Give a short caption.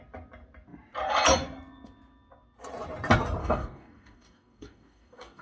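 Clanks, clicks and short metallic scrapes as a drill-attachment metal nibbler is handled and positioned against a sheet of 18-gauge copper held in a vise.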